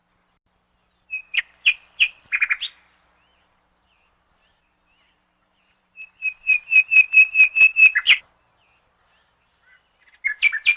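A small bird chirping in three short phrases of quick, evenly repeated high notes about one and a half, six and a half and ten and a half seconds in. The middle phrase is the longest and loudest, with dead silence between phrases.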